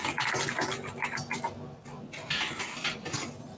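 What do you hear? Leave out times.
Irregular clicking and clattering of small hard objects.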